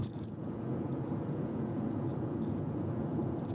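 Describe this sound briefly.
Steady road noise of a car being driven, a low drone of tyres and engine, with a few brief clicks.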